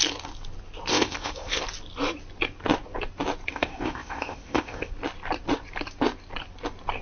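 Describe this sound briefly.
Crunching and chewing of crispy fried chicken coated in cheese and chili sauce, picked up close by a lapel microphone: dense, irregular crackly bites and chews throughout, over a steady low hum.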